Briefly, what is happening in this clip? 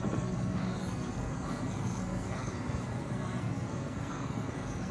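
Soft-tile production line machinery running: a loud, steady noise over a constant low hum.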